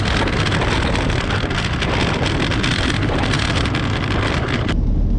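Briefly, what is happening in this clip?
Snowmobile engine and propeller of an Avid MKIV light aircraft running as it rolls along a dirt strip, the engine overheated after losing its coolant.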